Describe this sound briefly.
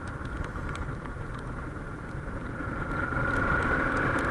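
Suzuki XF650 Freewind's single-cylinder engine running as the bike rides along and gathers speed, picked up by a chest-mounted camera's built-in microphone.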